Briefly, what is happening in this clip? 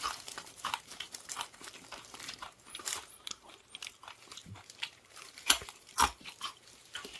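Eating sounds: crunching and chewing tortilla chips and burrito, with sharp crunches throughout.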